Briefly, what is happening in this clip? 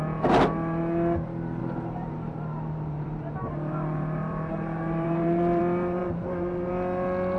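Škoda 130 rally car's four-cylinder engine, heard from inside the cabin, being driven hard on a stage.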